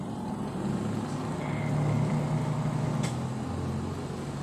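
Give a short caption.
Spin dryer of a twin-tub washing machine running, its motor humming steadily as the basket spins.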